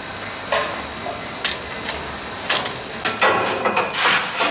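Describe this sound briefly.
Metal clanks and knocks as steel bars of a rear cart's frame are handled and fitted.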